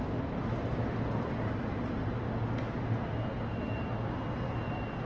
Bahnhofpl., Bern, Schweiz - Bern, Bahnhof, Gleis 6
Waiting for a train on the moderately crowded platform No 6.